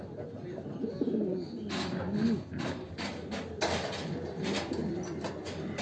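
Many domestic pigeons cooing in a loft, a dense chorus of overlapping low, warbling coos. From about two seconds in, a series of short sharp clicks or knocks joins the cooing.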